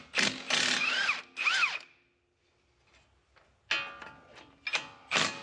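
Power impact wrench with an 18 mm socket, run in short trigger pulls on the wheel hub bolts. Its motor whine rises and falls with each pull, in a group of bursts about half a second in and a second group from about three and a half seconds in.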